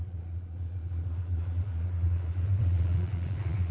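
A loud, steady low rumble with nothing else standing out over it.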